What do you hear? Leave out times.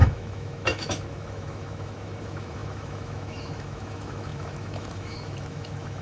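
Food frying in butter in a pan on a gas stove, with a spatula stirring.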